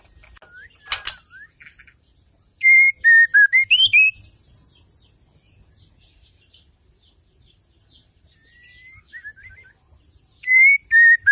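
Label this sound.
shama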